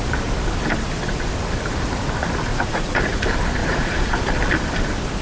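Water lapping against a wooden boat's hull in scattered small ticks and pats, over a steady low rumble of wind on the microphone.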